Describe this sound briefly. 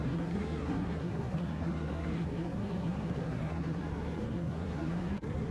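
Small ferry's engine droning steadily over the rush of water churned up by the hull and propeller, with some wind on the microphone.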